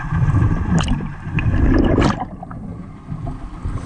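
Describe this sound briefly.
Muffled water noise picked up by a camera held underwater.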